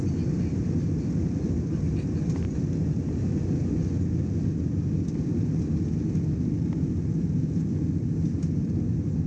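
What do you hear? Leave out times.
Jet airliner during its takeoff run and climb-out, heard inside the cabin: the engines at takeoff power and the runway rumble make a steady, loud, deep rumble with little high sound.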